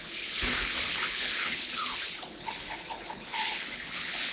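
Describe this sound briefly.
Shower head spraying a steady stream of water onto a tiled floor and wall, with an even hiss throughout.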